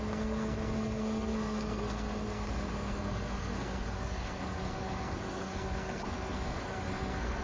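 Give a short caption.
Countertop electric blender running, blending a fruit smoothie.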